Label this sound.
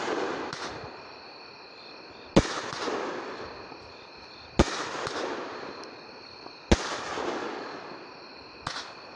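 fireworks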